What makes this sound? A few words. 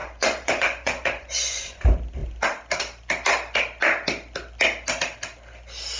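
hand clapping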